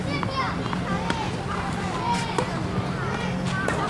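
Background chatter of children's voices, with a sharp pop of a tennis racket striking the ball about two and a half seconds in and another hit near the end.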